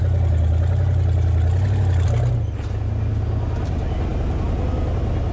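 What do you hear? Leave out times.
Jeep engines running with a steady low rumble.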